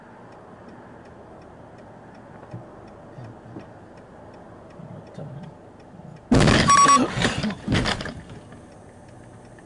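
Inside a stopped car, a low steady hum with a light regular ticking; about six seconds in, a sudden very loud crash of noise lasting about a second and a half as an oncoming SUV strikes the car's front in a low-speed collision.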